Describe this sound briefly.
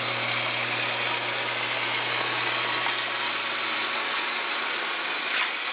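1942 South Bend 9A metal lathe running steadily, a continuous mechanical whir over a low hum.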